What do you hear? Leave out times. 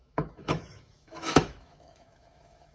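Stainless steel saucepan knocking against a glass-top electric stove as it is handled and set down.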